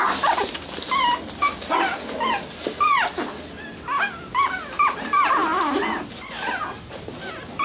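Shih Tzu puppies, nearly five weeks old, whimpering: many short high whines that bend up and down, several a second, with some overlapping from more than one puppy.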